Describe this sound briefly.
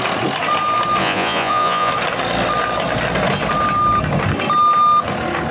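CAT 262C skid steer's diesel engine running as the machine drives and turns, its engine note shifting up and down.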